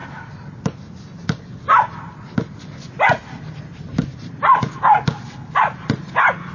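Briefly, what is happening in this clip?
Six-month-old Samoyed puppy barking excitedly in short barks, often two or three in quick succession, while a basketball is dribbled on the court, its bounces heard as sharp knocks between the barks.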